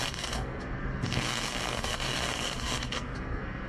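Electric arc welder crackling and hissing as a weld bead is laid on a broken rake, in bursts: one stops about half a second in, another runs from just after a second to about three seconds, and a third starts right at the end. The short runs bind the repair in to strengthen it.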